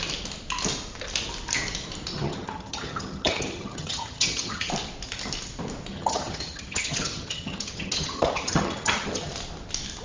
Fleury-sur-Orne, France - Drips
Drips of water falling on the floor and on plastic covers in a cave (mushroom bed) with Zoom H6
February 2016